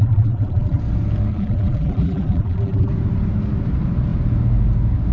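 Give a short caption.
Steady low rumble of a car engine running at idle.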